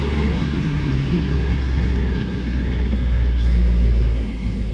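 Kia Sportage engine idling steadily just after a cold start following the winter, heard from inside the cabin.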